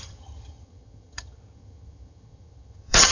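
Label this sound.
air pistol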